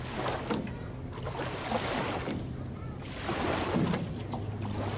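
Small lake waves lapping on a sandy shore, washing in every second or so with a few sharp slaps of water, over a steady low hum.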